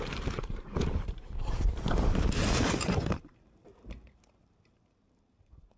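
Handling noise on a DJI Osmo Action 3 camera: its housing rubs and knocks against cloth or a hand, a loud rumbling scrape that stops suddenly about three seconds in, followed by a few faint clicks.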